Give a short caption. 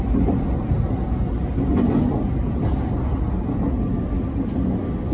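Commuter electric train heard from inside the carriage, its wheels rumbling on the rails with sharp clacks over rail joints and points. The rumble eases to a quieter steady hum with a faint whine as the train slows to a stop at a platform.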